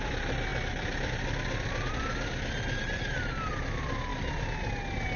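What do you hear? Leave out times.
An emergency-vehicle siren sounding a slow rising-and-falling wail.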